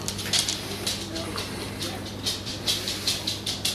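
Small dogs taking and eating crunchy treats: quick, irregular small clicks and crunches, over a steady low hum.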